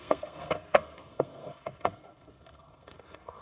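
Ratcheting tubing cutter being squeezed through a short length of rubber hose: about six sharp clicks in quick succession over a couple of seconds, then faint handling noise.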